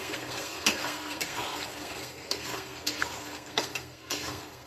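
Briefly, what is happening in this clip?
A spatula scraping and clacking against a wok as onions, capsicum and sauce are stirred, with irregular strokes over a steady sizzle of frying.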